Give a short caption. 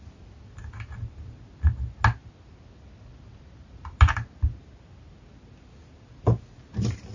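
Scattered light clicks and taps of a metal servo arm being handled and tried on a large servo's output spline.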